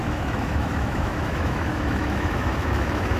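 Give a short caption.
Mercedes-Benz SK 2544 tipper's V8 diesel engine idling steadily.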